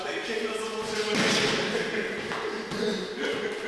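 Voices in a large, echoing room, with one loud thump about one and a half seconds in and a few lighter knocks after it.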